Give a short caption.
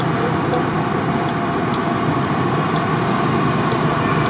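Steady outdoor background noise, an even low rumble like distant road traffic.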